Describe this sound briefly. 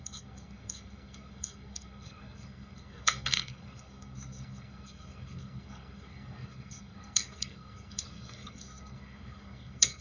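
Large steel scissors snipping through folded paper.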